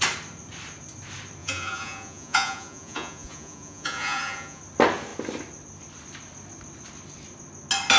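Metal spatula clinking and scraping on a tawa (flat griddle pan) and a plate as the cooked parathas are handled: a scattering of sharp knocks and short scrapes, the loudest near the end, over a steady high-pitched whine.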